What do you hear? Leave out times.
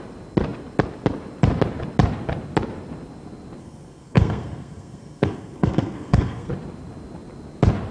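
Japanese aerial firework shells bursting in a display.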